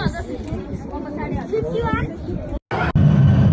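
People talking for about three seconds; after a brief dropout, a loud, steady, low engine hum starts around a parked turboprop airliner.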